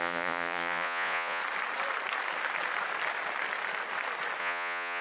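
Applause: many hands clapping together in a dense, steady patter.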